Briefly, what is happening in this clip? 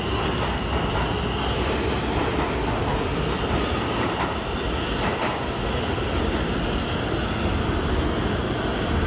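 Kawasaki R160B subway train pulling out of the station.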